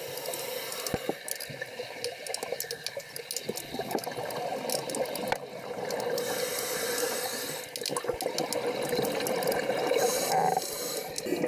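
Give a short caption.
Underwater sound of a scuba diver breathing through a regulator.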